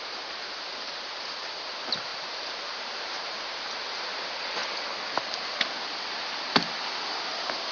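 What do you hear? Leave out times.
A river rushing steadily, with a few brief sharp clicks and knocks scattered through.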